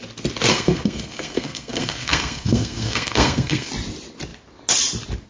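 Cardboard generator box being cut open with a blade and its flaps pulled back: irregular scraping, crinkling and knocks, with a short loud tearing noise about five seconds in.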